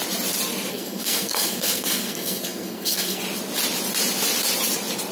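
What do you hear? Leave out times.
Hand knocking on the sides of a small flowerpot to loosen a money plant's root ball for repotting.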